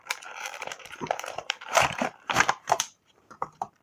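Cardboard box and clear plastic blister packaging crinkling and rustling as a fidget spinner puzzle is slid out of its box, loudest about two to three seconds in. It ends in a few light clicks.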